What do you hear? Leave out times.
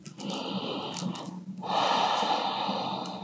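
A woman's slow, soft breathing.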